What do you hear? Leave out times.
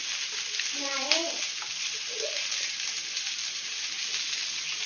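Chopped okra frying in oil in a steel pan on a gas stove, a steady sizzling hiss throughout, with a couple of faint clicks.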